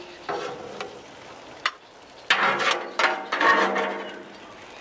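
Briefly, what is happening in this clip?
Metal spatulas scraping and clinking on the steel griddle top as chicken, peppers and mushrooms are scooped up, in three bursts of scrapes.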